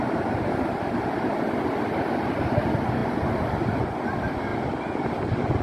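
Ocean surf breaking on a beach: a steady wash of waves, with wind on the microphone.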